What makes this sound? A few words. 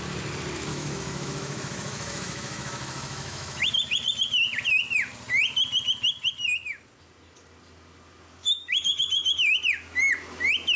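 songbird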